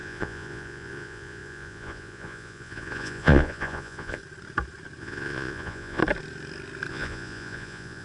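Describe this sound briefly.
Dirt bike engine running on a trail.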